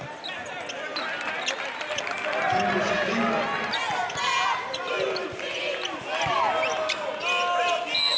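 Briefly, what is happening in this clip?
Live basketball game sound in an arena gym: a basketball bouncing on the hardwood, sneakers squeaking, and players' and spectators' voices.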